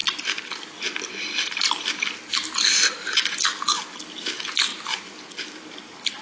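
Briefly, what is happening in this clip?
A person chewing and eating chicken and glass noodles close to the microphone: a string of small crunchy, wet clicks.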